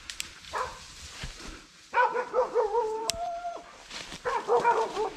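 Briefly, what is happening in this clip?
Hunting dogs baying on the trail of a wild boar.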